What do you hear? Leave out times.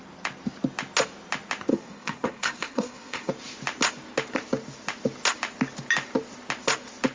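Ceramic plates being handled and wiped with a paper towel.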